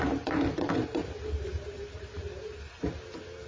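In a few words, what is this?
clicking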